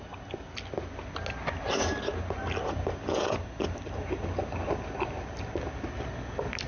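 Close-miked eating sounds of a person eating boiled squash and greens by hand: wet chewing and frequent small mouth clicks, with two brief louder bursts about one and a half and three seconds in.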